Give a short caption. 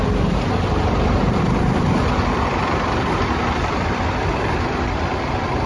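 Scania K230UB single-deck bus pulling away.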